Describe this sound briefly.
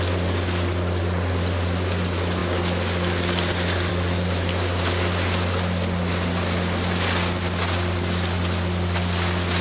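Passenger ferry Azalea Maru's engines droning steadily, heard on deck as she comes alongside the quay, with wind across the microphone and water rushing along the hull.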